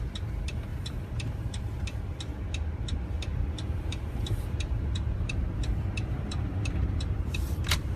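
Car cabin noise while driving on a snow-covered road, a steady low rumble, with the turn-signal indicator ticking evenly at about four ticks a second through a turn. Near the end the ticking stops and there is one louder click, as the signal cancels.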